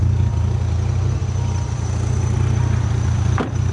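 Dodge Viper RT/10's 8.0-litre V10 idling steadily, with a brief dropout near the end.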